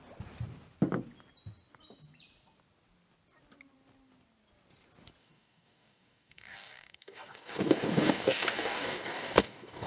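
A barramundi strikes a surface lure and thrashes on the water. The loud splashing starts about six and a half seconds in, after several near-quiet seconds, and keeps going.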